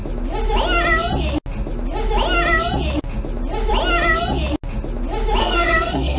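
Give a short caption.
A toddler saying "meow" in a cat-like voice, the same short clip looped over and over.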